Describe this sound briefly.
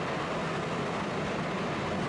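Stadtbahn light rail train coming out of the tunnel and pulling into an underground station.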